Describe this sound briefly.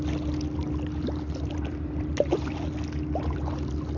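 Water trickling and lapping around an inflatable kayak as it is paddled across a lake, with scattered light splashes and a few sharper knocks.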